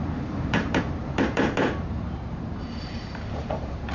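A scooper knocking sharply against a container while powdered drywall mud is scooped out: about five knocks within the first two seconds, then quieter.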